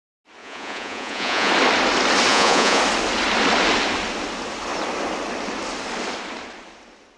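Ocean surf washing in: a rushing noise that fades in about half a second in, swells over the next few seconds, and fades away near the end.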